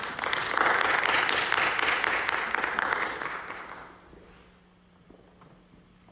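Applause: people clapping for about four seconds, then dying away.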